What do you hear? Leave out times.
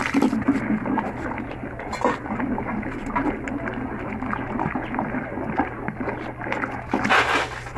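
Blood pouring in a stream into a wok of boiling offal broth while a metal ladle stirs it, the broth bubbling.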